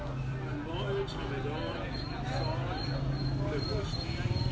Tehran Province, Tehran, Khordad، Iran - near Grand Bazaar
busy street close to main entrance of Grand Bazaar
19 February 2019, 15:26